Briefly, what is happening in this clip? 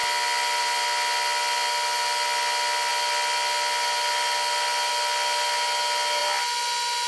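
Milling machine with a roughing end mill cutting a pass along aluminium tube.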